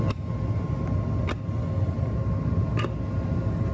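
Shop Fox W1727 dust collector running steadily at full speed just after spinning up: a motor and impeller hum with a strong low rumble. Three sharp clicks stand out over it.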